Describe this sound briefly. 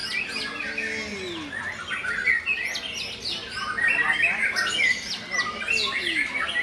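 Young white-rumped shamas (murai batu) in hanging contest cages singing together, a dense, unbroken chorus of quick rising and falling notes from many birds at once.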